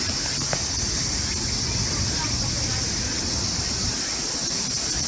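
Steady, high-pitched chorus of insects in the summer hillside vegetation, with two short clicks about half a second apart near the start.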